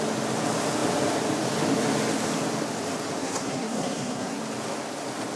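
Sea surf washing over rocks, with a steady low humming tone held underneath.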